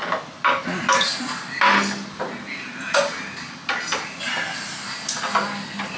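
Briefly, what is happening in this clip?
Glass canning jars clinking and knocking against each other and the metal pressure canner as they are set down inside it: a string of sharp clinks.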